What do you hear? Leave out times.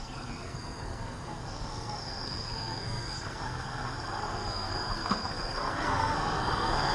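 Rural outdoor ambience.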